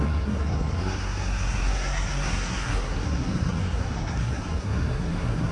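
City road traffic heard while riding along a bike lane beside the traffic lane: a steady, loud low rumble of passing cars and a truck, with a rushing hiss that swells and fades about one to three seconds in.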